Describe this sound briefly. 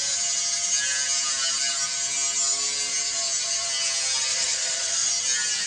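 Handheld electric angle grinder switched on and grinding steel: a steady high hiss of the disc on the metal over the motor's whine. The whine's pitch dips and recovers again and again as the disc is pressed into the work.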